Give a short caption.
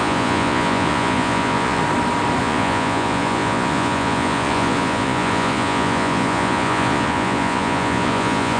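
Caterpillar 308D mini excavator's diesel engine running steadily under load as its hydraulic drive head turns a steel ground screw into the ground.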